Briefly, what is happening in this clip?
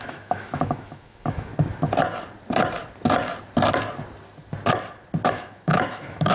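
Chef's knife chopping onions into large chunks on a plastic cutting board.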